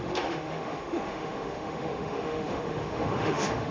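Water splashing twice, near the start and near the end, as a carp is handled in a landing net at a boat's side, over the steady hum of a passing motorboat's engine.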